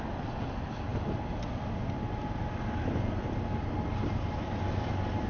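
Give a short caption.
Union Pacific intermodal freight train rolling past on a bridge, the wheels running steadily over the rails.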